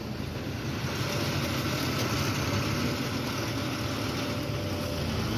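Truck's diesel engine idling steadily, heard from inside the cab while the truck stands in traffic.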